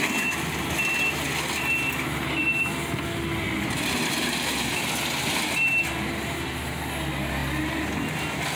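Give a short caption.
Takeuchi TL10V2 compact track loader's diesel engine running as it works back and forth, its backup alarm beeping in several runs while it reverses. The steel bucket scrapes and crushes a sheet-metal filing cabinet.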